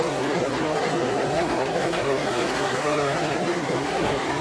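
Dirt-track modified race cars running at speed around the track, their engines blending into one steady drone.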